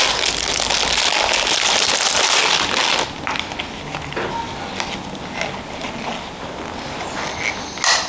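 Packaging crinkling and rustling as an item is unwrapped by hand: dense for about the first three seconds, then only a few light ticks and rustles, and a short, louder burst of crinkling near the end.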